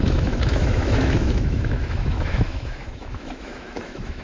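Wind buffeting the microphone while riding a mountain bike on a trail, with a steady low rumble of tyres and scattered knocks from the bike over rough ground. It gets quieter about three seconds in as the bike slows.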